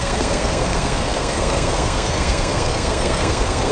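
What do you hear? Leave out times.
Steady outdoor ambience: an even hiss with a low rumble underneath, with no single sound standing out.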